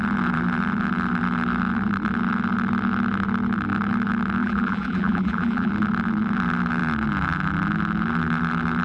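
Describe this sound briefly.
Motor of the small aircraft carrying the camera, running steadily in flight with a constant hum.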